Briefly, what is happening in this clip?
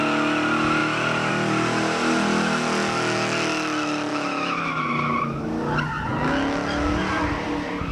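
A cammed 408 LS V8 in a Chevrolet pickup held at high revs in a burnout, the rear tires squealing steadily, the pitch wavering up and down.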